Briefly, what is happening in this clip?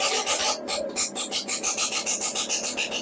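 Freshly rebuilt BSA Bantam B175 two-stroke single-cylinder engine running on its first start after the rebuild: very loud, with a rapid, even rasping beat of exhaust pulses.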